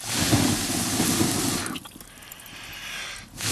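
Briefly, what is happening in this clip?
A person blowing hard by mouth onto lump charcoal in a grill to get it burning.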